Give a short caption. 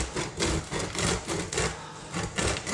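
Serrated bread knife sawing through the crisp crust of a round rye loaf, giving rapid crackling, rasping crunches.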